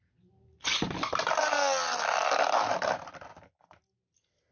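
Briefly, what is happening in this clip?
A Beyblade being launched into a plastic stadium.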